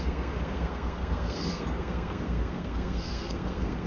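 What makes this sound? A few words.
ambient noise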